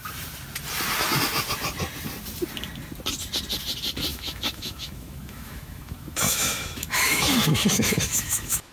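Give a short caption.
A woman breathing hard and fast close to a phone microphone, the excited panting of a hunter just after shooting a turkey.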